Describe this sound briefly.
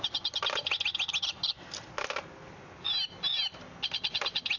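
Battery-powered toy singing bird in a cage, playing repeated bursts of chirping and trilling birdsong with short pauses between them.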